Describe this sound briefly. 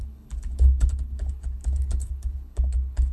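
Typing on a computer keyboard: a fast, uneven run of key clicks, each with a dull low thud, in short bursts with brief pauses between them.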